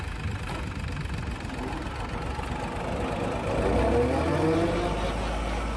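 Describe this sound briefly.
John Deere 750 compact tractor's three-cylinder diesel idling.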